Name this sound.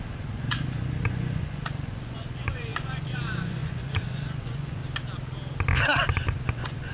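motorcycle engine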